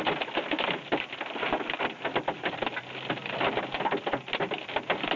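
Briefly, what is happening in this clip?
Hailstones hitting a car's roof and windscreen in a dense, irregular clatter, heard from inside the cabin.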